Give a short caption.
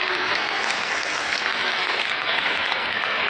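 An audience applauding: a steady clatter of many hands clapping.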